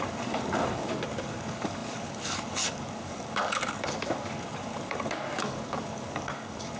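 Small tools and objects being picked up and set down on a wooden workbench: a handful of scattered sharp clicks and knocks over a faint steady background.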